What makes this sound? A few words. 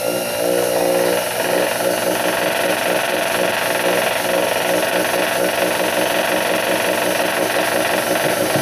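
lathe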